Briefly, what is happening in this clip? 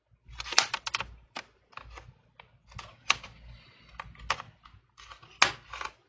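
Metal prying tool working into the seam of an HP 17 laptop's plastic back cover, with irregular sharp clicks and snaps as the cover's plastic clips let go, some in quick clusters.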